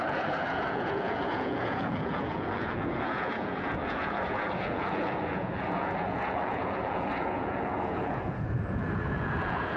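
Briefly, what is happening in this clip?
Jet noise from US Navy Blue Angels McDonnell Douglas F/A-18C Hornets, each with twin GE F404 turbofans, flying past in display: a loud, continuous rush.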